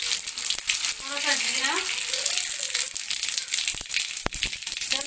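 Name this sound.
frying seeds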